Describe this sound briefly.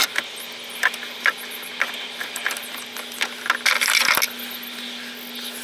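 Sharp clicks and snaps of wire strippers and side cutters working the thin wires of a battery-management wiring loom.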